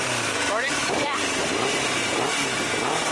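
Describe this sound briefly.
1992 Suzuki Katana 600's inline-four engine running after years off the road with rebuilt carburettors.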